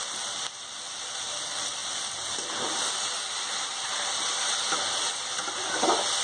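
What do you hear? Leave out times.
Boiled soya chunks sizzling as they fry in hot mustard oil in a metal kadai, with a spatula scraping and knocking against the pan as they are stirred and lifted out.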